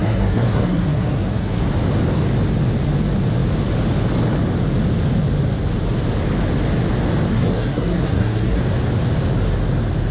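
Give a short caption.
Harley-Davidson Dyna Low Rider's V-twin engine running under load, mixed with heavy wind rush on the microphone at speed.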